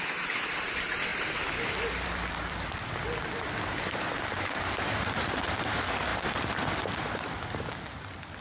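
Hail and rain falling: a steady hiss with many scattered sharp ticks of stones striking, fading over the last couple of seconds.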